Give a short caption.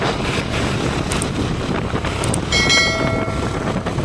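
Wind buffeting the microphone over the steady road noise of a moving vehicle.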